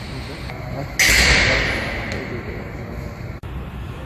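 A single sudden bang about a second in, fading out with a long echo as in a large hall.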